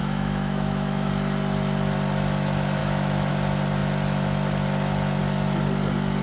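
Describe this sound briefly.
Small generic Chinese two-stroke petrol generator (650–850 W) purring steadily under the load of a 600 W oil-filled heater. It runs with an even note and no knock from the piston or big end, the sign of a sound engine.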